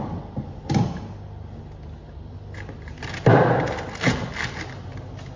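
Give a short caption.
Containers knocking and clattering as they are moved about inside a refrigerator.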